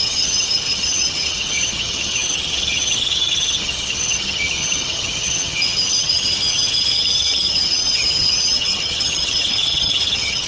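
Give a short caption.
High, pulsing chirps of night insects, several rhythms overlapping.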